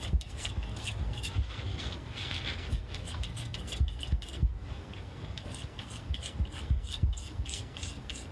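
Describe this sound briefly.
Metal palette knife scraping and spreading oil paint across a marble slab in repeated strokes.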